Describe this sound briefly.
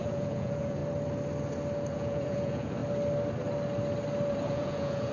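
Airport machinery running steadily, heard as an even rushing drone with a constant mid-pitched whine over it.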